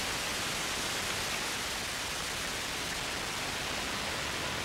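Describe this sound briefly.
Ariane 5 rocket lifting off.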